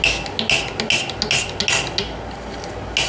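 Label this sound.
spray bottle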